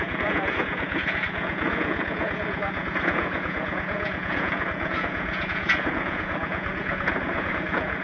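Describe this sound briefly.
Small stationary engine running steadily at constant speed with a fast, even beat. It is the engine driving the ore-grinding ball mill drum.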